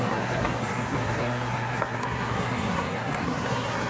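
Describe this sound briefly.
Steady city street traffic noise, a continuous rumble and hiss of road traffic.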